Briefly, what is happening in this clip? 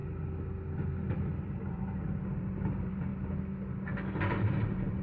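Heil Powerlink refuse truck running steadily while the bin lift empties blue wheelie bins, heard through a closed window. Occasional knocks and clatter from the bins.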